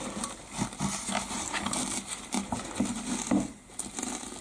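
Handling noise of a loudspeaker's bass mid-range driver being turned over in the hands: light rustling of the fibre wadding glued to its back and small knocks of the frame, with one sharper knock about three and a half seconds in.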